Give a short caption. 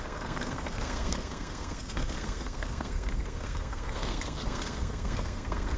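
Mountain bike ridden fast down a rough trail: a steady rush of wind over the camera microphone, with the tyres rolling over dirt and stones and many scattered knocks and rattles from the bike.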